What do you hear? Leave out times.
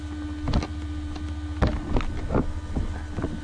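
A steady low electrical hum with scattered sharp clicks and knocks.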